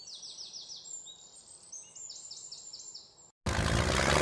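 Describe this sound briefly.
Birds chirping in quick, high calls.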